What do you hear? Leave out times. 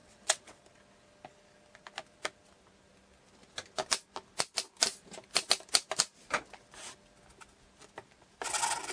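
Wooden stretcher bars clicking and knocking as they are handled, fitted together and set down on a wooden workbench. The clicks come in scattered flurries.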